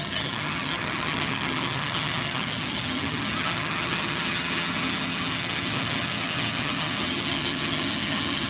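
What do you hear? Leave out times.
Mercedes-Benz OF 1318 bus diesel engine running on the move.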